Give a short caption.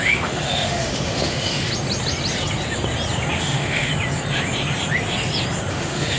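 Birds chirping in a rural outdoor scene: many short, faint chirps scattered throughout over a low steady background.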